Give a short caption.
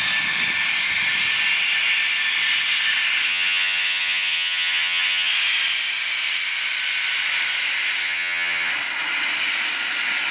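Twin rear-mounted turbofan engines of a Cessna Citation business jet running at taxi power with a steady high whine over a low rumble.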